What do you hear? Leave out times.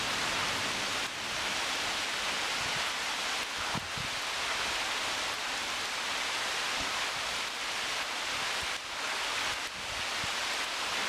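Steady rain falling through tree leaves.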